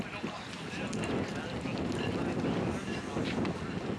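Wind buffeting the camera microphone, a steady low rumble, with faint voices talking in the background.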